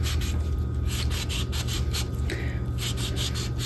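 A sharp paring knife cutting the peel and white pith off a navel orange: many faint short cutting strokes in quick succession over a low steady hum.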